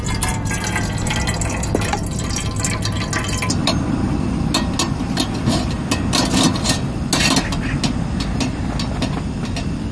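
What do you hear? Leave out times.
Portable canister gas stove burning steadily under a small metal pot, with irregular ticks and pops from the water heating in the pot.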